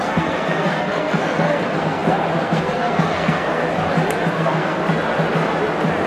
ambience large crowd ext plasa sant celoni amb grallers de fons
people, celoni, fons, sant, de, plasa, ambience, large, amb, grallers, ext, crowd